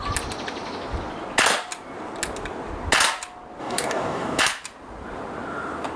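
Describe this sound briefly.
Walther PPQ .177 CO2 air pistol.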